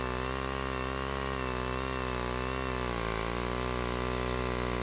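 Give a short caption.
Vintage McCulloch bow saw's two-stroke engine running under load as it cuts down through a log, its pitch wavering.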